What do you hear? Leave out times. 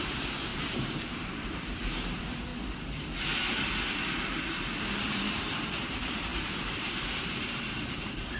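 Goods train of petroleum tank wagons rolling past close by: a steady rumble and rushing of steel wheels on the rails.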